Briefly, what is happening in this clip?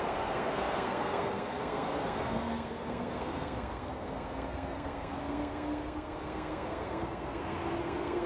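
JR 205 series electric commuter train pulling away from the platform, wheels rumbling on the rails while the motor whine climbs steadily in pitch as it gathers speed.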